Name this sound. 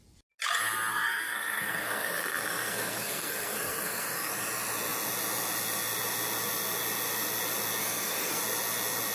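vacuum pump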